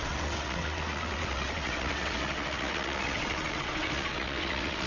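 M47 Patton tank's V12 engine running as the tank drives past on its tracks: a loud, steady low rumble.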